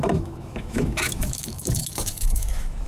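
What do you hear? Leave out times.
Irregular clicks, knocks and rustling as gear and the landed pike are handled in a plastic fishing kayak.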